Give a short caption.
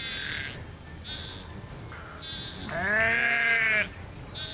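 Several sheep bleating, wavering calls one after another.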